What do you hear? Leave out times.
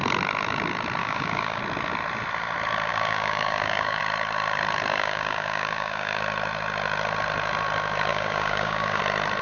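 Ford 6600 tractor's three-cylinder diesel engine running steadily under load as it pulls a disc plough through the soil.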